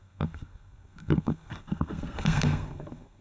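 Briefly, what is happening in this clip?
Handling noise: a single click.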